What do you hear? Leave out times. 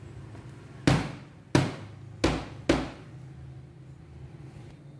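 Lemongrass stalks being bruised with a cleaver on a plastic cutting board.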